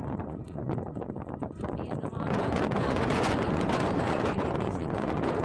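Heavy wind buffeting the microphone as it moves, a rough, fluttering rush that gets louder about two and a half seconds in.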